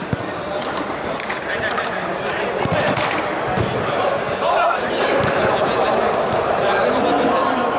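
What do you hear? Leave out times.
Indoor football match: players' voices shouting and calling, with repeated thuds of the ball being kicked on artificial turf inside an inflatable sports dome.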